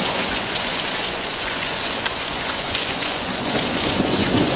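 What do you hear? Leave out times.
Heavy rain falling steadily.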